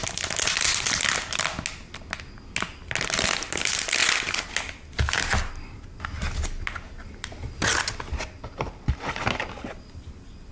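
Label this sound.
plastic wrapper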